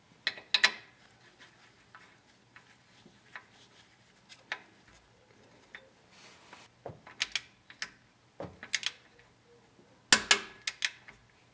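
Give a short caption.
Sharp metallic clicks and clinks of a socket wrench on an extension as the differential fill plug is threaded in and tightened to 25 ft-lbs.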